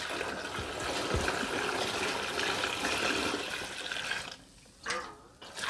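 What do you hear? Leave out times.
Seasoned dongchimi brine poured in a steady stream from a large stainless steel bowl into a plastic container packed with whole radishes and vegetables, splashing over them.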